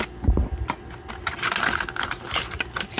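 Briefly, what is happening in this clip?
Diecast car blister pack being opened by hand.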